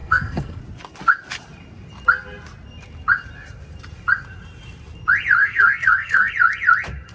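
A thump at the start. Then a car alarm sounds: five short chirps about a second apart, then a fast warbling siren for about two seconds that cuts off.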